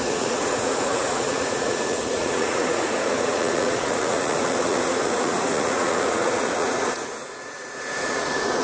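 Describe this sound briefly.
Hair dryer on its high setting blowing air through a pipe into a charcoal forge: a steady rush of air with a thin motor whine, forcing air into the coals to drive the fire hotter.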